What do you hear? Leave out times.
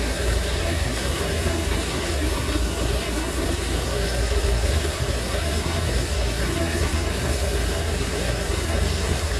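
Alternator test bench running steadily, spinning a J2Fab 300 A extreme-output alternator with an external regulator: an even mechanical drone. The alternator is being brought up to charging output, its current rising as the regulator voltage is turned up.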